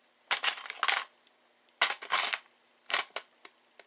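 Small metal tools rattling and clinking inside a clear plastic tub as a hand rummages through them, in three short bursts.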